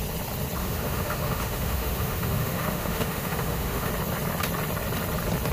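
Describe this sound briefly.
Pot of seafood boil water at a rolling boil: a steady bubbling rumble, with a couple of faint clicks.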